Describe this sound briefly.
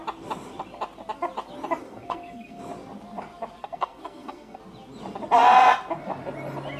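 Chickens and roosters clucking.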